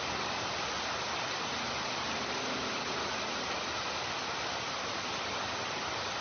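Steady rain falling at night, an even hiss with no break or thunderclap.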